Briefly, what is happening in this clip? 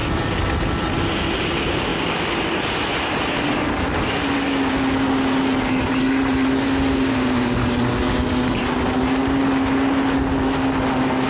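Comer 50cc two-stroke kart engine running at racing revs, heard from on board over wind and tyre noise.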